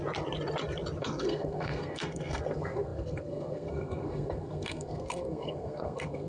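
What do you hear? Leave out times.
Close-up, wet chewing and lip-smacking of a man eating chicken curry with roti by hand.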